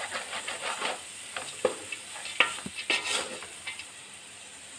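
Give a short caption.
Chopped vegetables sizzling in a hot aluminium pot with a steady hiss. A wooden spatula stirs and scrapes against the pot in spells of quick strokes.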